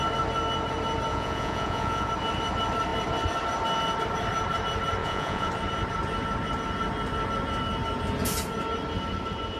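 British Rail Class 66 diesel locomotive passing close by, its EMD two-stroke V12 engine running with a steady low drone and several steady whining tones above it. A brief hiss about eight seconds in.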